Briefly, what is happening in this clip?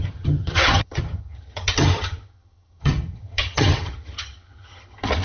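Provent rafter vent baffles rustling and scraping against the rafters as they are pushed into place, with a hand staple gun snapping several times at irregular gaps as they are stapled to the roof sheathing.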